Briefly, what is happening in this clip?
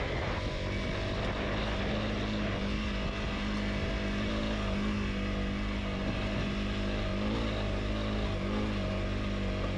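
Honda CRF300L single-cylinder motorcycle engine running steadily while being ridden, its pitch dipping and recovering a few times as the throttle changes.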